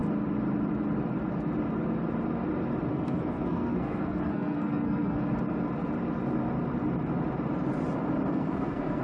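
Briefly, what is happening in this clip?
Ford Mustang engine pulling steadily, heard from inside the cabin, its note rising and falling several times with the throttle and gear changes.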